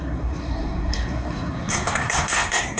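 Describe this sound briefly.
A chrome shower mixer and its threaded wall connectors handled and fitted by hand.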